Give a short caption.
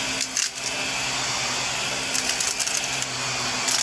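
Shark upright vacuum cleaner running with a steady motor hum as it is pushed back and forth over carpet, with scattered crackles as it sucks up crunchy debris.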